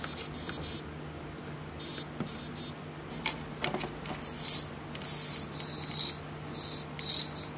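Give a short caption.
High-pitched whine of a tiny 1:76-scale Turbo Racing RC car's electric drive motor. First comes a handful of short throttle bursts.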